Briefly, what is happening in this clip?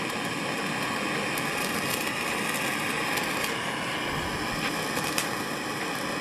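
Handheld butane blowtorch burning with a steady hiss, its flame heating a copper steam-pipe joint so the solder flows round it.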